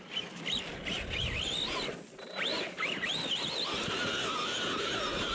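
Arrma Big Rock RC monster truck's electric motor whining up and down in pitch as the throttle is worked, several short revs in a row, then held at a steadier whine near the end over the hiss of the truck running. The truck is running on two-wheel drive with one axle broken.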